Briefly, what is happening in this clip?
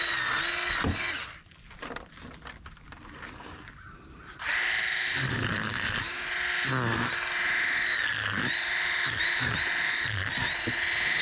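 Handheld electric fish scaler running as it scrapes the scales off a large sheepshead.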